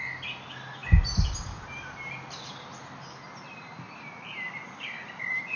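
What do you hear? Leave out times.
Birds chirping over a steady outdoor hiss.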